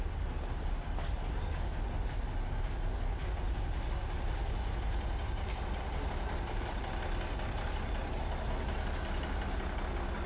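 Diesel railcar idling at the platform: a steady, low engine rumble that holds even throughout.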